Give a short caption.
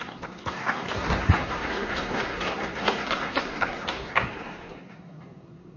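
Audience applauding.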